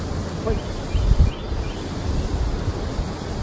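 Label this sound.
wind, waterfall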